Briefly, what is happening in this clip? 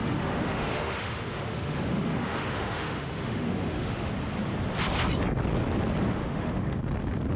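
Freefall wind buffeting a skydiver's camera microphone: a loud, unbroken rush of wind noise.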